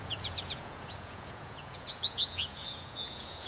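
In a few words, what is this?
songbird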